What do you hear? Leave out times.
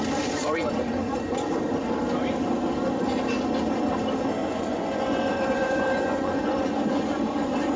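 SMRT C151 train running, heard from inside the passenger car.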